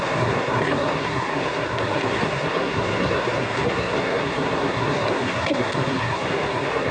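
Chicken pieces sizzling in melted margarine in a frying pan: a steady sizzle with a few sharp pops of spattering fat, the loudest a quick pair about five and a half seconds in.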